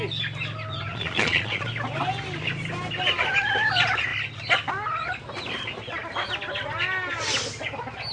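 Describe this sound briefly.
Young chickens clucking and peeping over and over as they are handled into a wooden coop, with occasional knocks.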